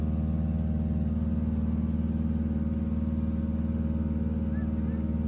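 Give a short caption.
Single-engine floatplane's piston engine and propeller, heard from inside the cabin.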